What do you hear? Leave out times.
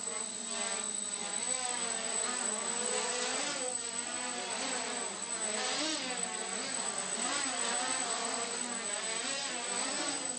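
Micro quadcopter's four small brushless motors (1811 2900kv) spinning 5030 propellers, a buzzing whine whose pitch keeps rising and falling as the throttle changes in flight. A steady high-pitched tone sits underneath throughout.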